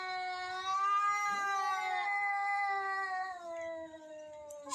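A cat yowling: one long, drawn-out caterwaul held almost steadily, sagging a little in pitch and fading near the end, then cut off by a short harsh burst of noise.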